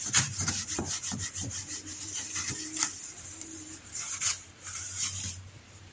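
A cloth wiping marker writing off a whiteboard: faint, irregular rubbing strokes that die away about five and a half seconds in, once the board is clean.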